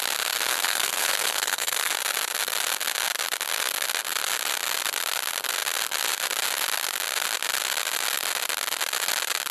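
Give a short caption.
Ground fountain firework burning: a steady, dense hiss of sparks shot up from the tube, full of fine crackling, catching at once and staying at an even strength.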